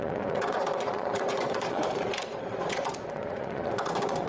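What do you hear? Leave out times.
A small motor-driven machine running steadily.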